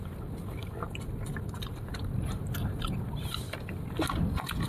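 A person chewing and biting into sour fruit close to the microphone: a run of short, crisp clicks and crunches that come thicker in the second half, over a steady low rumble.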